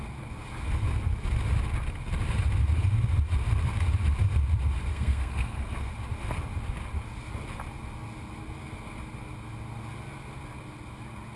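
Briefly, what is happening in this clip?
Rigid inflatable boat under way at speed: a rush of wind and water spray along the hull, heard through a sealed waterproof camera case, with surges of low rumble.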